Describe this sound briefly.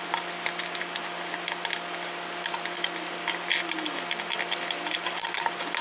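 Small metal eyeshadow pans clicking as they are picked up and set down on a wooden table and into a magnetic palette.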